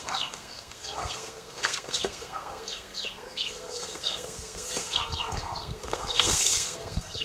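Small birds chirping over and over in short calls, over the rustling and crinkling of a glossy plastic gift bag and paper being handled, with a louder rustle about six and a half seconds in.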